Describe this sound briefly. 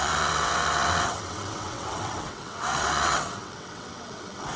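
Industrial overlock sewing machine running in short bursts.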